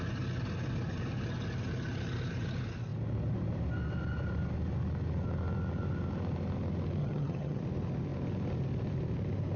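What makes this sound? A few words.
aircraft engine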